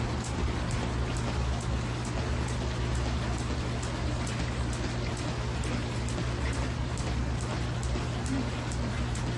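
Skipping rope slapping the concrete patio with each turn, in a steady rhythm of about three sharp ticks a second.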